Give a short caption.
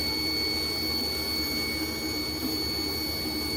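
Steady machine hum of a Stratasys J55 PolyJet 3D printer running its routine cleaning wizard with the print heads at temperature, with two faint, steady high whines over it.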